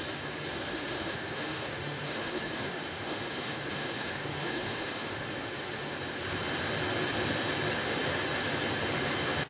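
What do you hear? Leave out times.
Compressed-air hiss of a gravity-feed spray gun coating a steel wheel.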